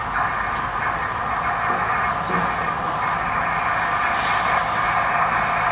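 Approaching pair of Class 47 diesel locomotives with Sulzer V12 engines, heard as a steady rumble that grows slowly louder as the train nears.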